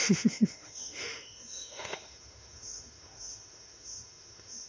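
Insects chirping in a steady high-pitched pulse, about one and a half times a second. About a third of a second in come three quick, short vocal sounds, the loudest thing here, with a little rustling around them.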